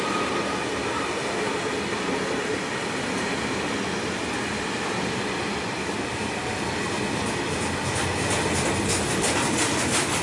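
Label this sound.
freight train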